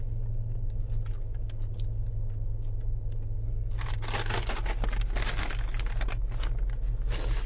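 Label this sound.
food packaging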